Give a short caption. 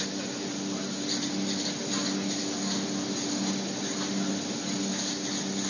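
Handheld spray foam gun spraying expanding foam insulation: a steady loud hiss over the constant hum of the foam rig's machinery.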